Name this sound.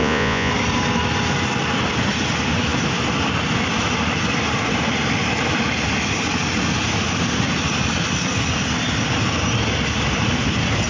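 freight train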